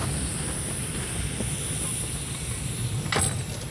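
The 1924 Wee Georgie Wood narrow-gauge steam locomotive moving slowly with its carriage: a steady steam hiss over a low running rumble. There is one brief, loud, sharp sound about three seconds in.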